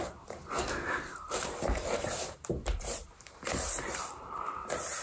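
A man breathing hard through several long, noisy breaths, tired from push-ups, with a few soft knocks from his movement on the floor.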